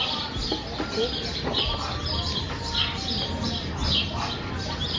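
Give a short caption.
Small birds chirping busily, many short high calls one after another, over a low steady rumble.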